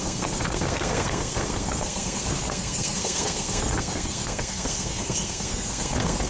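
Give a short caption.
Train running at speed, heard from a coach window: a steady rumble of wheels on rails with irregular clicks and clacks over the rail joints.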